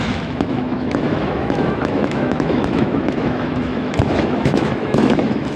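New Year fireworks going off overhead: a rapid, irregular run of bangs and crackles from bursting shells over a continuous haze of crackle, with a cluster of louder bangs near the end.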